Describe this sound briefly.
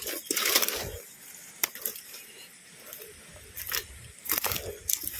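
Footsteps pushing through dry undergrowth.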